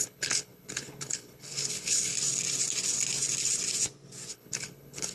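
A tiny plastic spoon scraping and stirring in a small plastic tray, mixing candy powder and water into a stiff, crumbly dough. Quick scrapes at first, a longer continuous scrape in the middle, then short separate scrapes and taps near the end.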